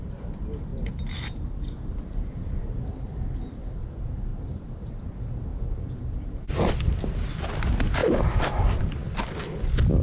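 Footsteps crunching on dry dirt and dead grass, starting suddenly about six and a half seconds in, with rustling as fishing rods and a bag are handled. Before that there is only a faint low rumble and a few small clicks.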